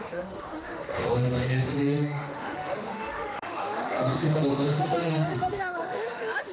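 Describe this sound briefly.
Several people talking at once in a party crowd.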